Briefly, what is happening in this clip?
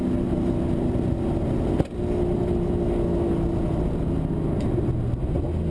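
Race car's V8 engine heard from inside the cabin during a hot lap at speed, its pitch rising under acceleration and falling off under braking in long sweeps. There are three brief dips in level.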